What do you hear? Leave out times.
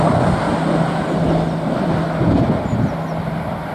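East Midlands Railway Class 222 Meridian diesel multiple unit passing through the station without stopping. Its underfloor diesel engines drone steadily under the rush of wheels on rail, with a brief high whine as it goes by. The sound swells as it approaches and fades as it recedes.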